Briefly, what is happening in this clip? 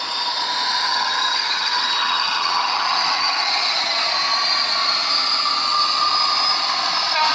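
Hornby HM7000 DCC sound decoder playing a Class 56 diesel locomotive sound through a model's small speaker, with no deep bass.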